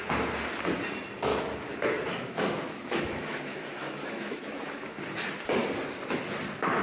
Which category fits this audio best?
Sound effects > Human sounds and actions